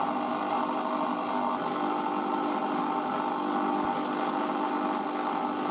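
A parts washer's pump running with a steady hum while cleaning fluid streams from a flow-through brush. The bristles scrub metal rivet-hammer parts in quick, scratchy strokes.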